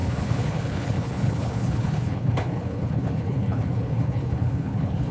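Water running from a kitchen sink tap over a steady low hum; the tap shuts off about halfway through, followed by a single click.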